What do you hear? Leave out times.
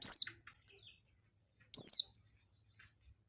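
Female white-eye (pleci) calling.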